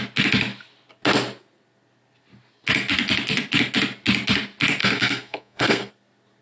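Computer keyboard typing: a quick run of keystrokes, a pause of about two seconds, then a longer, faster run of keys around the middle and two last single key presses near the end.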